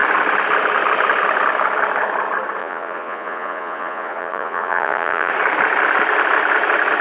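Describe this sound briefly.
A 1997 Mercedes-Benz E300's OM606 3.0-litre inline-six diesel idling steadily just after a cold start.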